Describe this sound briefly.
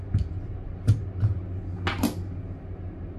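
Close-up handling noises of an iPhone XR being opened and its internal bracket screws worked with a precision screwdriver: scattered small clicks and taps over a steady low hum.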